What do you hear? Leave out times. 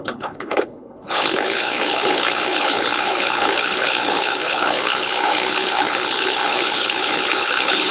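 Hand tools clicking and knocking against metal engine parts.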